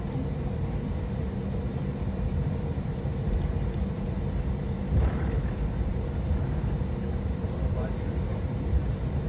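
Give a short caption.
Cabin noise inside an Airbus A320-200 taxiing: a steady low rumble from the jet engines at taxi power, with a steady hum and a faint high whine running through it.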